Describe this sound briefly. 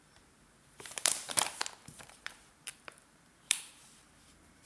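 Plastic packaging pouch crinkling and crackling as it is handled, in short scattered bursts and clicks.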